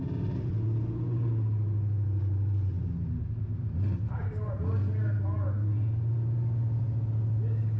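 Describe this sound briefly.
Coyote Stock drag-racing Mustang with a Ford 5.0 Coyote V8 doing a burnout at the starting line.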